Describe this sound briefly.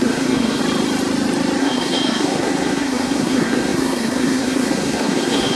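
A steady low engine hum runs throughout.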